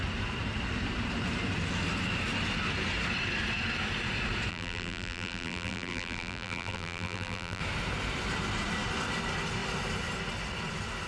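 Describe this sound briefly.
EN57 electric multiple unit running along the platform: steady rumble and rail noise with a faint steady whine.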